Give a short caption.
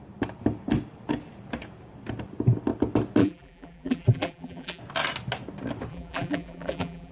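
Small plastic Lego parts clicking and tapping as fingers handle them and press them onto a minifigure and a baseplate.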